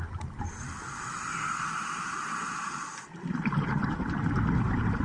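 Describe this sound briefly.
Scuba diver breathing through a regulator, heard underwater through a GoPro dive housing.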